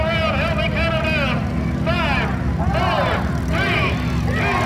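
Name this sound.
car engine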